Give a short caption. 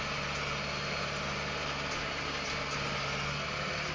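Large farm tractor's diesel engine running steadily under load while pulling a rotary tiller, heard from inside the closed cab.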